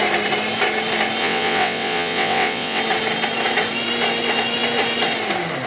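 Electric mixer grinder with a steel jar running on its lowest speed, blending a thick cake batter of ragi flour, banana and dates: a steady motor hum with scattered clicks from the jar, which winds down in pitch and stops near the end.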